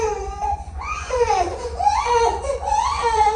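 Two-month-old baby crying in a run of wavering wails, broken by short catches for breath.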